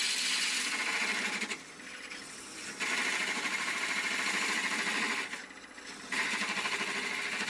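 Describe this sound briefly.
Wood lathe running while a parting tool cuts a groove into the spinning wooden blank, a steady scraping of steel on wood.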